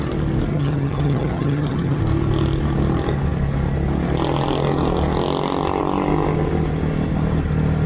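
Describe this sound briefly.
Sport motorcycle engine running steadily at low speed, heard from the rider's seat.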